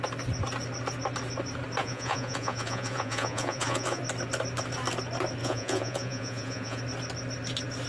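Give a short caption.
Scattered light clicks and taps from a plastic emergency-light casing being handled and turned over, over a steady low hum and a continuous high, rapidly pulsing trill.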